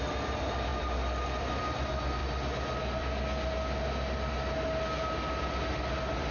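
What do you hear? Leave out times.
Norfolk Southern freight train passing over a steel bridge, with a steady deep rumble from the cars.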